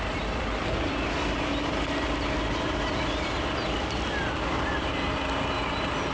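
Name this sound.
road traffic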